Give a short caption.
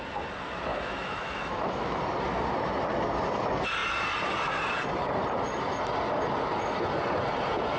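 Train running along the track.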